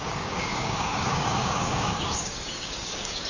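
A person blowing a long breath onto the embers of a small wood fire to revive the flames; the blowing swells for about two and a half seconds, then fades. A bird chirps faintly.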